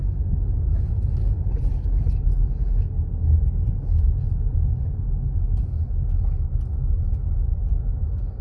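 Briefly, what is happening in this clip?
Steady low rumble of a car moving slowly, heard from inside the cabin.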